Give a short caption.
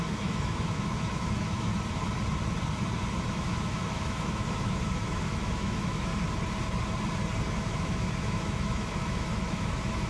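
Tour helicopter in flight heard from inside the cabin: a steady, loud low rotor and engine rumble with a few steady whining tones over it.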